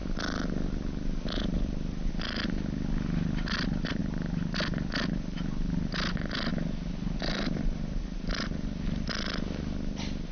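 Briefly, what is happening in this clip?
Domestic cat purring steadily while it eats.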